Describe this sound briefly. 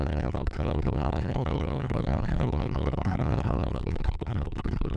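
Can-Am Maverick X3 turbo side-by-side driven hard.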